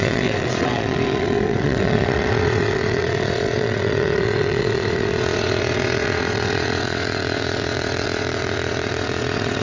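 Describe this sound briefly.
A 1937 Evinrude Fisherman two-stroke outboard motor running steadily, driving a small boat along.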